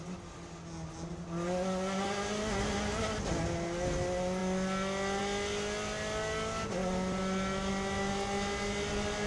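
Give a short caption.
Gen3 Spec Racer Ford's engine heard from the cockpit: part throttle through a corner.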